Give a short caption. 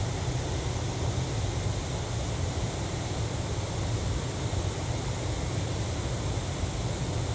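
Waterfall pouring into a rock pool: a steady rush of water with a deep rumble underneath.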